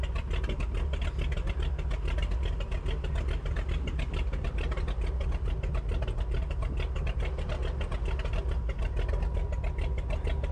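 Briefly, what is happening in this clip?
A boat motor running steadily while trolling, mixed with wind and water noise on open, choppy water.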